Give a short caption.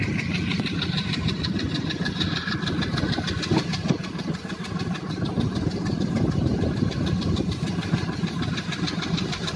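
Passenger train running, heard from on board: a steady rumble of wheels on rails with rapid rail clatter.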